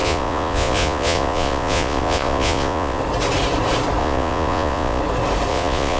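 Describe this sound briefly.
Banana-leaf packets of sticky rice rustling and splashing softly as they are dropped one by one into a pot of nearly boiling water, over a steady low hum.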